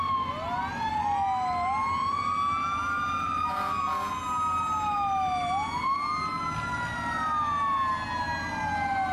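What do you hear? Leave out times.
Several fire truck sirens going at once as the apparatus passes.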